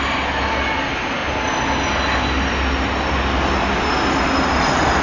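Pilatus PC-24 business jet's twin Williams FJ44 turbofans landing: a steady jet rush with thin high whines that slowly fall in pitch as it passes, growing louder near the end.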